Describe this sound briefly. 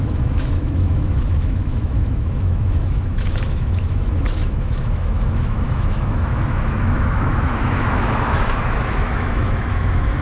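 Steady low rumble of wind and road noise from a moving bicycle on a city street with traffic.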